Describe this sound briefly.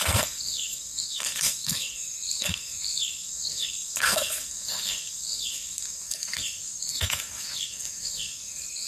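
Irregular sharp cracks and snaps of plant stems breaking, over a steady high insect drone.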